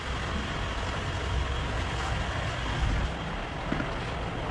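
Steady low rumble and hiss of busy background noise, like a street-food kitchen or nearby traffic, with a faint knock about four seconds in.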